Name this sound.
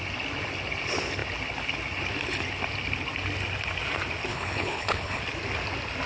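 gunshot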